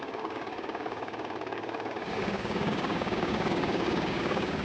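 Swiss Army Super Puma helicopter flying overhead with a slung water bucket, its rotor beating steadily; it grows louder about two seconds in as it comes closer.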